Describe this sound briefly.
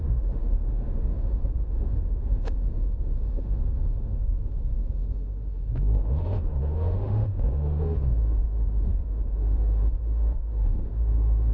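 Car engine and road noise heard from inside a moving car: a steady low rumble.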